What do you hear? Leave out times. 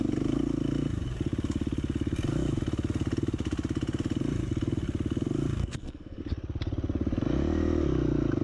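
Dirt bike engine running hard along a trail, revs rising and falling with the throttle.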